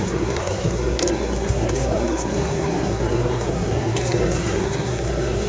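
Steady background noise of a shop interior: an even hiss with a constant low hum, and a few faint light clicks.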